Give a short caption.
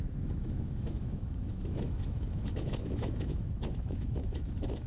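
Wind rumbling on the microphone of an action camera riding along on a bicycle.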